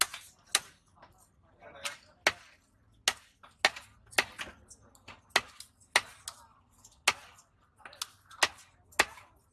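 A heavy broad-bladed knife chopping through hamour (grouper) flesh and striking a wooden log chopping block: about a dozen sharp chops at an uneven pace.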